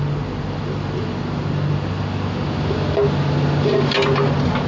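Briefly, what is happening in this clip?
A steel automatic transmission pan breaks free of its gasket seal as it is pulled down.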